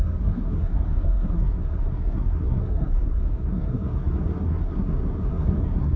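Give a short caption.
Car driving along a road, heard from inside the cabin: a steady low rumble of engine and tyre noise.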